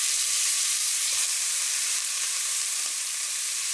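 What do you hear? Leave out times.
Freshly washed, still-wet rice sizzling steadily in hot oil in a metal pot as it is stirred and fried.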